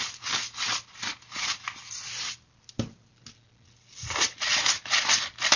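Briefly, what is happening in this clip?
Seasoning shakers shaken over a plate of breadcrumbs.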